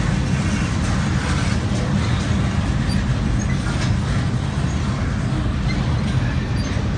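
Freight cars of a passing freight train rolling by at a grade crossing, heard from inside a car's cabin: a steady low rumble with a few faint clicks.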